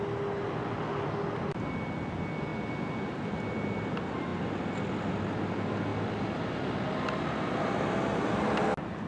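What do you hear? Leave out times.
Outdoor road traffic noise: a steady rush of passing vehicles.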